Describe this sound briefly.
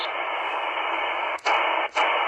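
Shortwave receiver hiss from an XHDATA D-808 in upper sideband on the 20 m amateur band, with no clear station: a steady band of static.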